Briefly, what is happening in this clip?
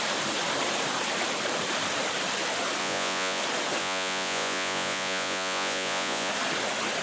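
A shallow, snow-banked creek running over rocks, soft and steady.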